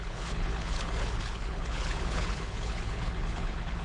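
Steady wind and water noise aboard a small fishing boat at sea: a constant low rumble with a hiss of wind and waves over it.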